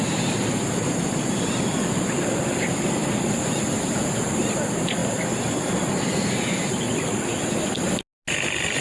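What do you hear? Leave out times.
Outdoor ambience of tropical greenery: a steady high insect drone with a few faint, scattered bird chirps.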